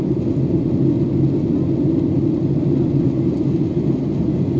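Steady low rumble of a passenger airliner's cabin in flight, heard from a window seat inside the cabin.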